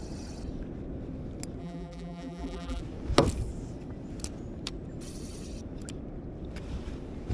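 Spinning reel being worked from a kayak: a fine whirr of winding that stops about half a second in, then a single sharp swish of a cast a little before halfway. A few light clicks and brief bursts of winding follow.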